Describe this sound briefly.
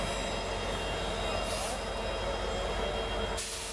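Union Pacific Big Boy 4014 steam locomotive and its train rolling slowly past: a steady low rumble with whining tones over it, and a crowd talking alongside.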